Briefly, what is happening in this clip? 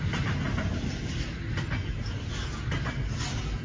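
Double-stack freight cars rolling past at track side: a steady low rumble of the train, with the wheels clicking and clacking over the rail joints.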